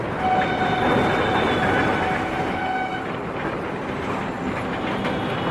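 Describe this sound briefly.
Bus engine running and the bus body rattling as it drives along a road, heard from inside the cabin. Vehicle horns sound several times.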